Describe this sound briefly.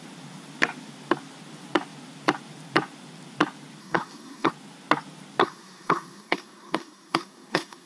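A wooden stick striking the top of a forked wooden stake, driving it into the ground.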